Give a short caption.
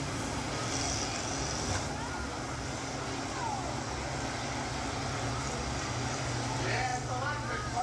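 Several large combine harvesters' diesel engines running together in a steady drone, with voices heard at times over them.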